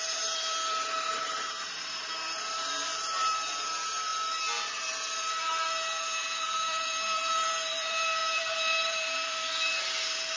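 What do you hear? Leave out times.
Makita compact router running steadily with a whine while it cuts into a laminate-topped particleboard panel.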